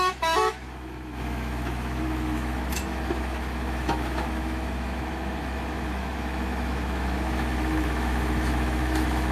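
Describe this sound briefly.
Heavy diesel engine of an excavator or dump truck running steadily.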